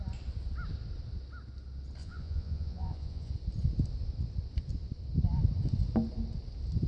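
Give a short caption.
Wind buffeting the microphone in uneven gusts.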